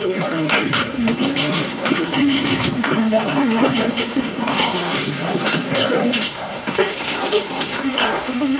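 Metal spatula scraping and stirring batter on a hot flat round griddle, with the batter sizzling as it fries. Many short sharp scrapes come in quick succession throughout.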